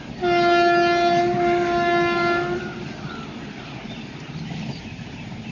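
Horn of an approaching Indian Railways train, sounding one long steady blast of about two and a half seconds, over a low steady rumble from the train.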